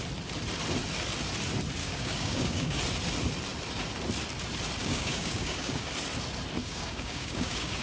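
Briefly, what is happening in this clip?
Heavy storm rain and gusting wind, a steady rushing hiss with wind buffeting the microphone throughout.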